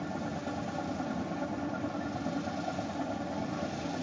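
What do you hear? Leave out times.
Steady drone of a car ferry's engines under way, even throughout, with wind noise on the camera's built-in microphone, which has no windscreen.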